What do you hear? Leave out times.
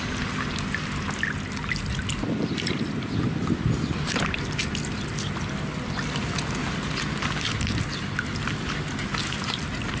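Mini solar-powered floating fountain spraying a thin jet of water that patters back into a water-filled plastic tub, a steady trickle with scattered drips.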